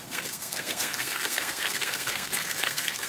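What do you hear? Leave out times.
Gloved hands working raw ground beef, closing it around a Brussels sprout into a ball: a faint, dense crackle of small clicks from the disposable gloves and the meat being pressed and kneaded.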